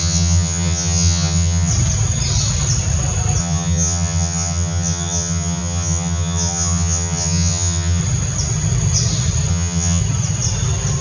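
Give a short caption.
Forest ambience: a steady high-pitched insect drone, with scattered short falling bird calls over a low background rumble.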